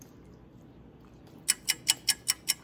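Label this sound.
ticking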